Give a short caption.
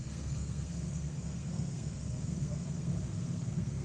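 Steady outdoor background noise.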